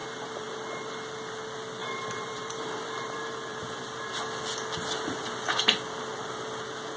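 A steady electrical hum, with a few light clicks and a brief scuffle about five and a half seconds in from a husky puppy and a tabby cat wrestling on a tile floor.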